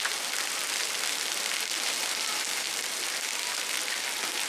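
Falling water pattering steadily on a surface, a dense even hiss full of tiny drop ticks.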